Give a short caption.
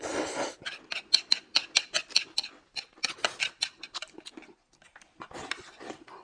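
Close-up eating sounds: noodles slurped and chewed, with wet mouth clicks and smacks throughout.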